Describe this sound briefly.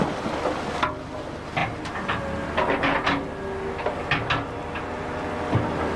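Excavator running, its toothed bucket knocking and scraping against riverbed stones, with a series of sharp clunks and clatters over the steady engine.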